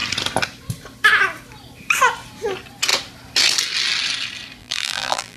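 Toy trains dropping off a wooden tabletop and hitting the floor with a few sharp knocks, the loudest two close together about three seconds in, between a baby's short laughs and breathy giggles.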